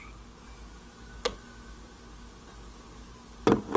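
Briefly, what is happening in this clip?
Light clicks and taps of metal spoons against a plastic food-processor bowl and against each other as tahini is spooned in.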